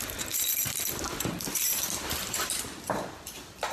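A pet dog's noises among short bursts of light jingling and rustling.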